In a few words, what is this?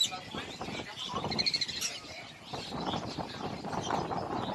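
songbird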